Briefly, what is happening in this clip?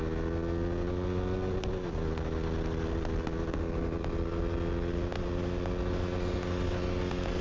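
Yamaha R15's 155 cc single-cylinder engine with a modified exhaust, heard from the rider's seat.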